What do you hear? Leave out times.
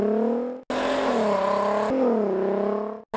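VW Golf Mk5 R32's 3.2-litre VR6 engine and exhaust under hard acceleration, revs climbing and dropping back through quick DSG upshifts. It is heard as a string of short runs, each cut off abruptly.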